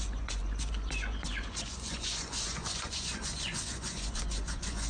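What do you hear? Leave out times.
Birds chirping now and then, with scattered light clicks and taps through it.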